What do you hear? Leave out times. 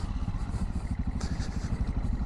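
Motorcycle engine running steadily at low revs while the bike is ridden slowly, its firing pulses even throughout, with a few brief rushes of noise over it.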